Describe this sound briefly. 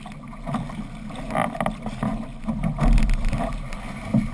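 Water rushing and splashing against the hull and outrigger float of a six-person outrigger canoe as it is paddled through chop.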